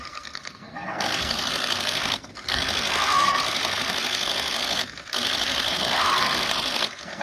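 Loud, high-pitched insect buzzing in long stretches, starting about a second in, breaking off briefly twice and stopping shortly before the end.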